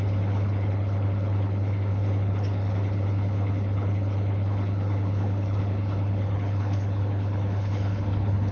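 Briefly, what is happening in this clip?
Electric fan running with a steady, loud mains hum.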